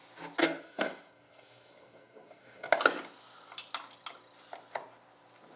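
Small hard parts clicking, clinking and rattling as hands work inside the RC jet's fuselage bay, with louder knocks about half a second to half a second in and again about two and a half seconds in, then a few light clicks.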